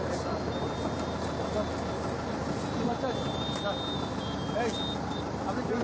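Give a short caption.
Roadside traffic noise, a steady rush of passing vehicles, with indistinct voices talking over it.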